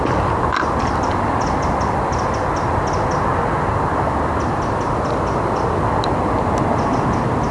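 Spinning reel wound slowly in short spells, giving runs of light, quick ticks over a steady hiss, with one sharp click about half a second in.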